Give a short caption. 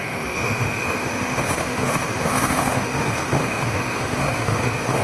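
A few light knocks.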